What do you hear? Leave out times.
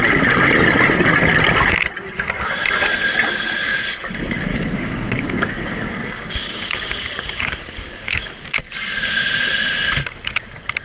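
Scuba regulator breathing heard underwater.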